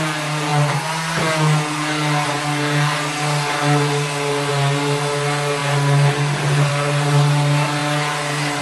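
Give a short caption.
Electric random orbital sander running steadily on wooden boards, a constant motor hum with a gritty sanding hiss.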